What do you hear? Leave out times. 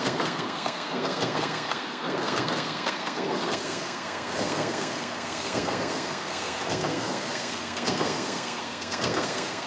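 Oil filter production-line machinery running: a continuous mechanical din with frequent clanks and knocks.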